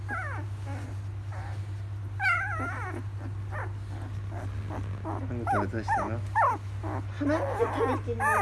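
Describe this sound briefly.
Newborn black Labrador Retriever puppy, twelve days old, whimpering and squealing in short cries that rise and fall in pitch.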